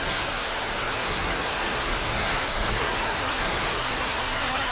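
Steady rushing of running water, like a stream or small waterfall, with a couple of soft low thumps near the middle.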